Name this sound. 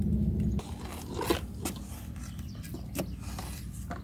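digging tool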